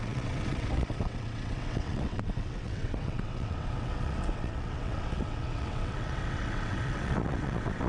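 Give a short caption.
Motor vehicle driving along, its engine running steadily under continuous road noise and small rattles.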